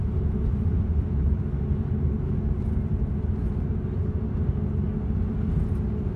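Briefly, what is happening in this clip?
Steady low drone of engine and road noise inside a moving road vehicle.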